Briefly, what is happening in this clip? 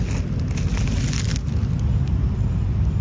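Steady low rumbling in the background.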